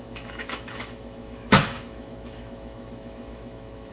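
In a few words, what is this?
pantry shelf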